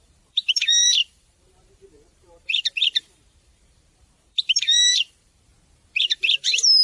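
European goldfinch singing: five short, high twittering phrases, each under a second long, with pauses of a second or so between them.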